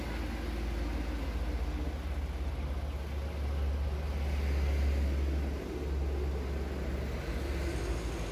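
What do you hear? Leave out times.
Diesel truck engine idling.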